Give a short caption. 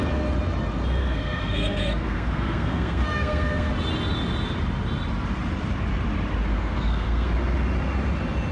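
Heavy mixed city traffic at a road junction: buses, auto-rickshaws, motor scooters and cars run past in a steady rumble.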